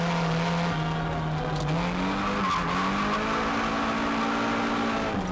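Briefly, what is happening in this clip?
Toyota AE86 engine at high revs, heard from inside the cabin while the car drifts.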